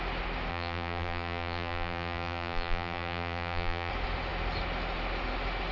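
Heavy engine idling steadily with a low, even hum.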